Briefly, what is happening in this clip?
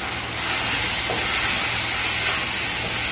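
Onion, tomato and green chilli sizzling steadily in oil in a nonstick kadai while a wooden spatula stirs through them.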